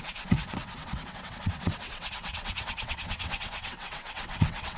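Leather knife sheath being buffed with quick, even back-and-forth rubbing strokes, with a few soft knocks in between. This is the final buff that brings waxed and oiled leather up to a shine.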